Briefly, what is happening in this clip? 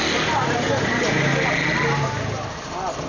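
Busy street ambience: people's voices talking over one another and a motor vehicle engine running close by.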